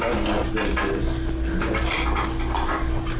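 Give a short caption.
Irregular metallic clinks and rattles of a steel electrical box and its wires being handled while wires are twisted together under a yellow wire nut, over a steady hum.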